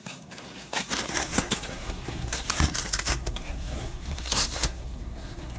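Yellow padded mailer bag being pulled open by hand, its paper and padding crinkling and rustling in irregular handfuls, loudest in the middle and again near the end.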